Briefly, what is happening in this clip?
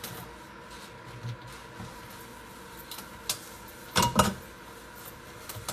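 Sponge scrubbing a stainless steel sink, a soft rubbing broken by many small scrapes and light knocks over a steady faint hum.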